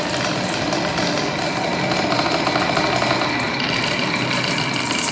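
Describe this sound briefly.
Many marbles and beads rolling and clattering down grooved wooden Haba marble-run tracks: a dense, steady rattle of small clicks.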